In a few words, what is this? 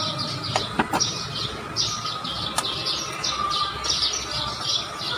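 bird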